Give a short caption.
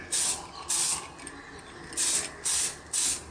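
Aerosol spray can putting a primer coat on a saw handle, hissing in about twenty short bursts with brief gaps between them.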